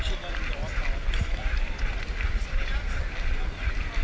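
A camera strapped to a golden retriever's back is jostled by the dog's walking steps, giving uneven low thumps and handling noise. Indistinct voices of people walking nearby sound over it.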